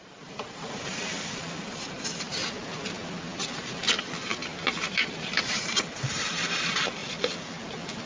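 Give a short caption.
Square origami paper being folded and pressed into creases by hand on a wooden desk: scattered crinkles, rustles and small taps over a steady hiss.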